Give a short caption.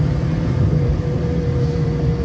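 Car driving slowly: a steady low rumble of engine and road, with an engine hum that drifts up and down in pitch.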